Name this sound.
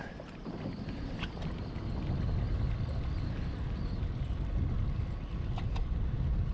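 wind and water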